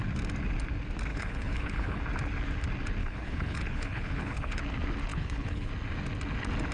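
Mountain bike rattling over a rocky trail at speed, with wind rushing over the microphone and many small clicks and clatters from the tyres and bike.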